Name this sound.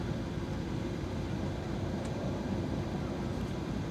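engine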